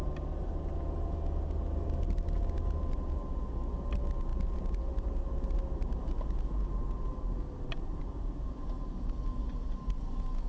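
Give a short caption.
Steady low rumble of a car driving, with engine and tyre noise heard from inside the cabin and a faint whine that drifts gently in pitch.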